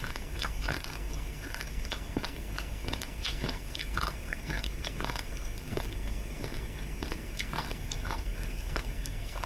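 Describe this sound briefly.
Close-up crunching and chewing of dry, uncooked basmati rice grains: a steady run of small, sharp, irregular cracks as the hard grains break between the teeth.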